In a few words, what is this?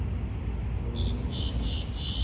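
birds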